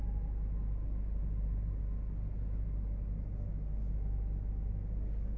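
Metro train car running, heard from inside: a steady low rumble, with a faint whine near the start that slides a little lower in pitch.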